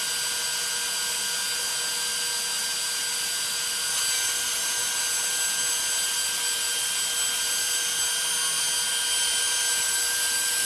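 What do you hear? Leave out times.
DeWalt 611 router on an MPCNC LowRider2 CNC milling ¼-inch aluminium plate with an end mill: a steady high whine over the cutting noise.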